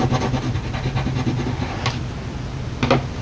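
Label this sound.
pencil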